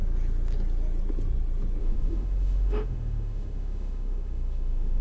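Car engine running with a steady low rumble, heard from inside the cabin, and one short horn toot about three seconds in.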